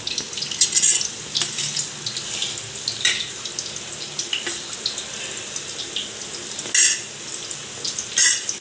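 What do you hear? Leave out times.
Steel spoon clinking and scraping against a steel plate while crumbly mawa (khoya) filling is scooped into a samosa pastry cone: scattered sharp clicks over a steady low hiss.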